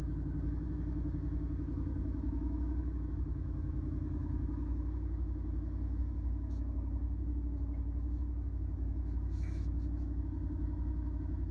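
Jeep CJ's engine running steadily at low trail speed, heard from inside the open cab. A short knock about nine and a half seconds in.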